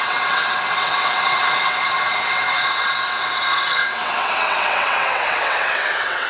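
Skilsaw circular saw cutting through 3/4-inch PVC pipe for about four seconds. The blade then winds down with a falling whine once the cut is through.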